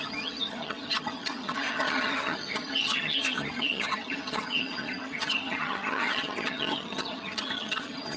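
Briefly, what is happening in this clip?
Close-up chewing and lip-smacking while eating chili-fried bacon, with many small wet clicks. Birds chirp repeatedly in the background over a steady low hum.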